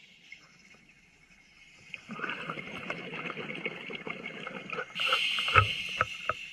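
Scuba regulator breathing underwater: after a short lull, exhaled bubbles crackle and pop for about three seconds, then the hiss of an inhalation through the regulator takes over, with a few small knocks in it.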